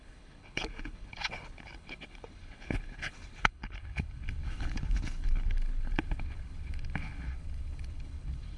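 Road and engine rumble heard inside a moving Nissan car, growing heavier about halfway through. Over it come a run of sharp clicks and knocks, the sharpest about three and a half seconds in.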